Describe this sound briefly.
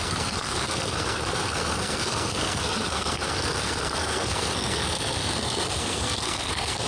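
Warm sulphur-spring water gushing steadily out of the open end of a rusty metal pipe, a full, even rush of pouring water.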